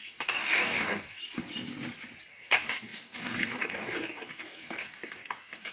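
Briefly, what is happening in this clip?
Domestic pigeons at a feeding spot.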